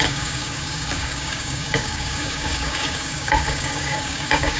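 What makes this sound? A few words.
boiling ramen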